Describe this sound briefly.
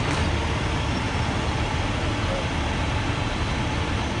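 Heavy rotator wrecker truck's diesel engine running at idle, a steady low rumble.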